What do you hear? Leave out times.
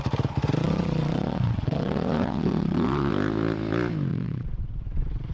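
Dirt bike engine revving up and down several times as the bike pulls away over dirt.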